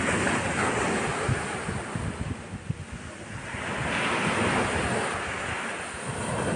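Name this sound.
ocean waves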